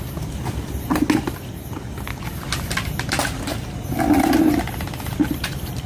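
Street dogs and puppies crowding in to be fed, with a few short yelps and scattered clatter as plates and a bucket are set down on the road. The loudest knock comes about a second in, and a short yelp comes about four seconds in.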